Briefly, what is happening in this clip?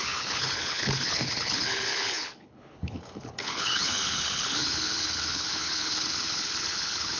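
DeWalt 20V cordless drill running in two bursts.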